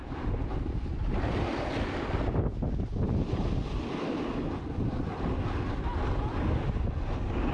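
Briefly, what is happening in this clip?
Wind buffeting the action camera's microphone at speed, over the scraping hiss of a snowboard sliding and carving on packed snow, rising and falling through the turns.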